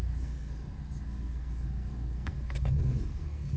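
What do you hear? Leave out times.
9th-generation Honda Civic Si's 2.4-litre four-cylinder with an aftermarket downpipe and exhaust, heard from inside the cabin while driving slowly.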